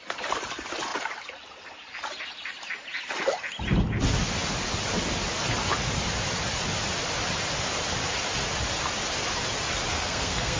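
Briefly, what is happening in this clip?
A quieter opening.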